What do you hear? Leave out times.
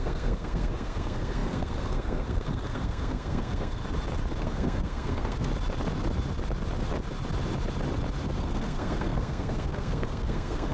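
Steady heavy wind rush on the microphone of a camera on a moving motorcycle, with a faint, steady high whine.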